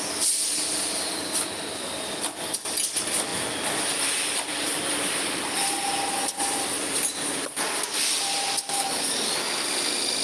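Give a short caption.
Copper tube cutting and end-forming machine running.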